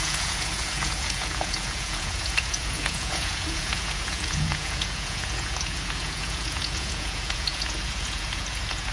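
Chopped onions sizzling in hot oil in a kadai. The sizzle starts suddenly as they go in and runs on as a steady hiss with scattered crackles.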